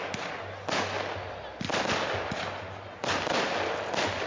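Aerial fireworks bursting overhead: a quick string of sharp bangs, roughly one every half second to a second, over a steady crackle of sparks.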